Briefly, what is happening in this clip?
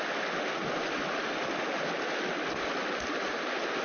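Freestone mountain stream flowing, a steady, even rush of water, with a couple of faint small clicks.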